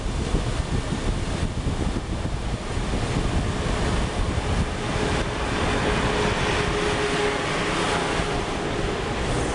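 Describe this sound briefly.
Amtrak HHP-8 electric locomotive and its stainless-steel Amfleet coaches running past close by: a loud, steady rumble and rush of wheels on rail.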